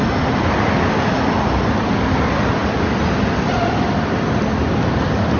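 Steady city street traffic noise: vehicles running and passing on the road, with no single event standing out.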